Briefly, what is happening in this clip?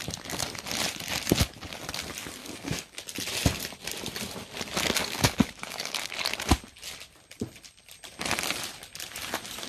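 Crinkling and rustling of a suit set and its packaging being handled and unfolded, irregular, with many short sharp crackles.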